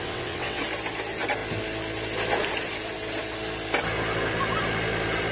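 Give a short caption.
Metal ladle scraping and knocking against an iron wok while food is stir-fried, over a steady machine-like hum.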